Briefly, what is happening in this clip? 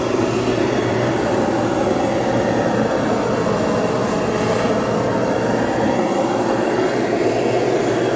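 Hose-fed gas torch burning steadily with a rushing hiss while its flame is played over a steel meat slicer, with slow sweeps up and down in tone.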